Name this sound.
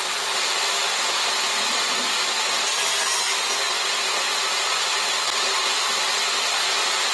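table saw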